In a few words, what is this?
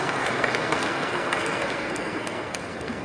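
applause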